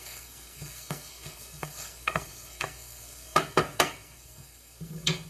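Wooden spoon stirring chopped onion and garlic frying in olive oil in a stainless steel saucepan, with a light sizzle and a string of sharp knocks of the spoon against the pan, loudest as three quick knocks about three and a half seconds in.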